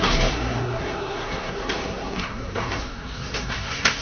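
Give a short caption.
Printer running through a print job.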